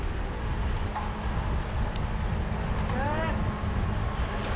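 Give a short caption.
Wind rushing over the microphone of a camera on a road bike moving at speed, a loud steady low rumble.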